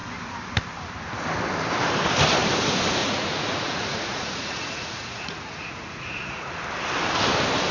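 Sea surf washing in and drawing back, swelling about two seconds in and again near the end. A single sharp smack just under a second in, as a volleyball is struck.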